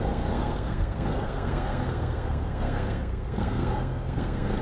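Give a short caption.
Ducati Desert X's 937 cc L-twin engine pulling the bike up a steep dirt climb.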